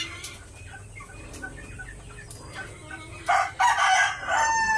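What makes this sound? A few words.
rooster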